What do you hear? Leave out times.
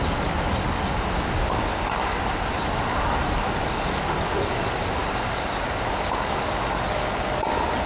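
A few sharp knocks of a tennis ball on racket or court.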